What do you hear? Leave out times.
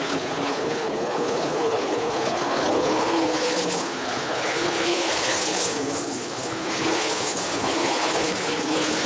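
A field of 410 sprint cars' methanol-burning V8 engines racing around a dirt oval, their pitch rising and falling over and over as the cars lift and power through the corners.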